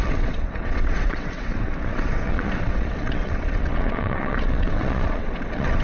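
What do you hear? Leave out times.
Skis running through fresh powder snow with a rushing hiss, and wind buffeting the helmet-mounted microphone with a low rumble; the noise swells and dips unevenly.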